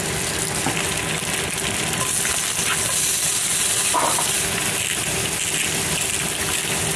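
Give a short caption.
Shrimp and sliced meat frying in oil in a nonstick frying pan: a steady sizzle, with a few sharp clicks of a utensil and a low steady hum underneath.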